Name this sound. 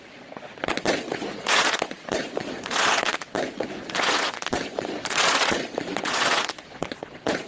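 firework cake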